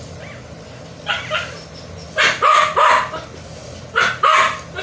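Dog barking in short, sharp groups: two faint barks, then three loud ones, then two more near the end.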